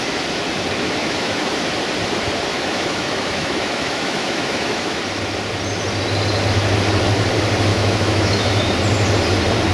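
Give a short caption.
Steady rushing noise of the river in the canyon.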